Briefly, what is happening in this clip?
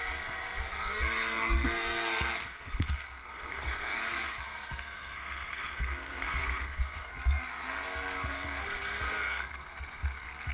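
KTM SX 50's 49 cc two-stroke single-cylinder engine, heard from on board, revving up and dropping back several times as the bike accelerates and backs off through the turns, with low thumps and wind rumble on the microphone.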